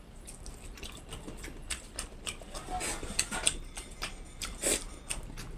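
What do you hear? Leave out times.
Close-up eating sounds.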